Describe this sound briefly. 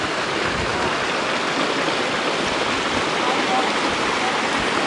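Steady rushing of a mountain stream of snowmelt water.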